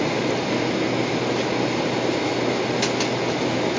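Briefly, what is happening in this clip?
Steady cabin noise inside a jet airliner taxiing: engine and ventilation rumble with a low hum.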